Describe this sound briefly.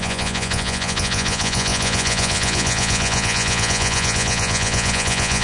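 Single-cylinder test engine running during the changeover from methanol to propane fuel.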